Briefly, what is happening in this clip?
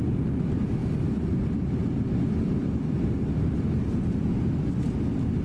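Steady cabin noise of an Airbus A330-300 on final approach, the low rumble of its Rolls-Royce Trent 700 engines and the airflow over the fuselage.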